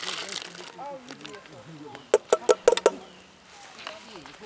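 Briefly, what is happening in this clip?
Diced raw potatoes tipped from an enamel bowl into a pot of boiling water.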